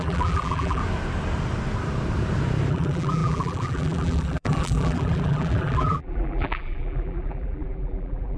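A small bird chirping briefly every few seconds over a steady low rumble. Just past halfway there is a sharp snap from a rubber-band slingshot being shot up into the tree at the bird, and a couple of clicks come about two seconds later.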